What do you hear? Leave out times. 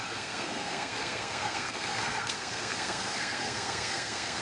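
Ex-Tokyo Metro 6000-series KRL electric commuter train passing close by, its wheels clattering over the rail joints.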